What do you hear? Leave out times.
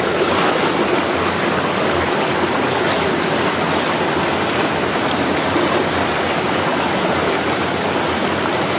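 Steady rush of running water, like a stream.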